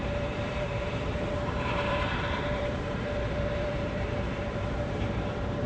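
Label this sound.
marker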